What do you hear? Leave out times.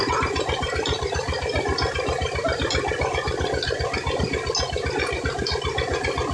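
Tubewell water gushing from the outlet pipe and splashing onto a charpai's netting, over the fast, even low thumping of the pump's engine running.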